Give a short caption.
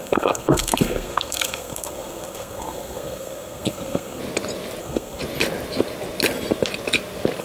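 Close-miked chewing of a soft red velvet cream-cheese-filled doughnut: irregular short mouth clicks throughout.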